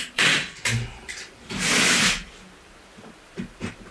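Hand staple gun firing a 6 mm staple into the wooden stretcher frame with one sharp snap, less than half a second in, among a few lighter clicks and a knock. About one and a half seconds in, a brief rustle of the canvas fabric being pulled and handled.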